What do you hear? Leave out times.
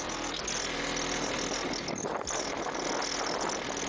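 Car audio system with four Kicker CVX 12-inch subwoofers playing hip hop loudly, heard from outside the car, the deep bass notes strongest.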